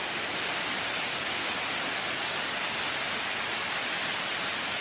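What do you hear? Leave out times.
Water jetting under pressure from a large dam outlet valve, a steady loud hiss.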